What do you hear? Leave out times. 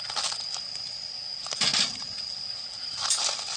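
Wood fire crackling.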